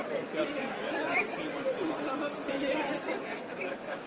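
Indistinct chatter of several people talking at once, a steady background babble of voices.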